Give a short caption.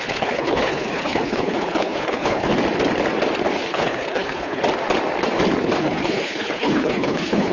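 Fireworks going off uncontrolled at close range, at ground level: a dense, unbroken barrage of overlapping cracks and bangs, many charges igniting at once.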